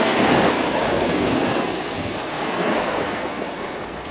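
Surf washing onto the beach: an even rush of breaking waves that eases off, then builds again as the next wave comes in near the end.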